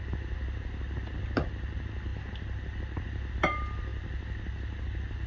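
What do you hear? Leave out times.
Metal serving spoon clinking against the aluminium pan and ceramic bowl while curry is dished out.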